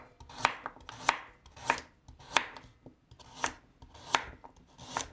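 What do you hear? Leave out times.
Chef's knife slicing a carrot into rounds on a bamboo cutting board.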